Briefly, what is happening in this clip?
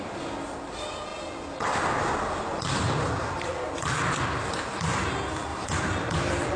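A basketball is dribbled on a gym floor, and each bounce echoes through the big hall.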